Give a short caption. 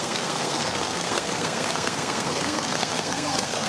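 Heavy rain falling steadily on an umbrella held just above the phone.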